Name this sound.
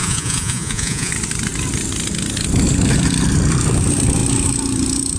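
go-kart engine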